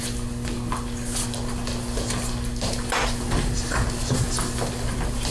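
Low room sounds of people moving about on a hard floor: faint footsteps, shuffling and scattered light knocks over a steady electrical hum, with one brief louder noise about three seconds in.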